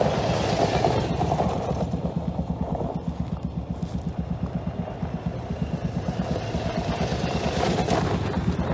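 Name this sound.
ATV engine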